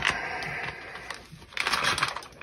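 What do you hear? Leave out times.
Rustling and light clicking of a printed cloth drawstring bag being pulled open and its contents handled, in a few short bursts.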